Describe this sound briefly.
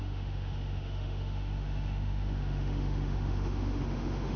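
Kubota MU4501 tractor's four-cylinder diesel engine running steadily under load while puddling a flooded rice paddy on cage wheels.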